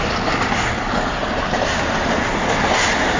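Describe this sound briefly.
Diesel-hauled passenger train running along the track, heard from an open coach window: a steady rumble of wheels on the rails with scattered sharp clicks from the rail joints.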